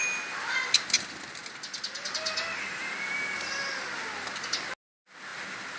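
Juvenile white-rumped shamas in a cage: a sharp click about a second in, then several short, rapid rattles of high clicks and a few faint short chirps over a steady hiss. The sound cuts out completely for a moment near the end.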